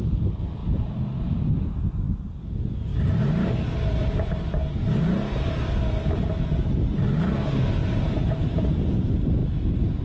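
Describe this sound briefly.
Mercedes-Benz SL500's 4.7-litre V8 being driven past and accelerating.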